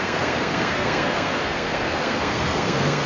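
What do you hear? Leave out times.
Steady rushing wind noise, with low buffeting on the microphone.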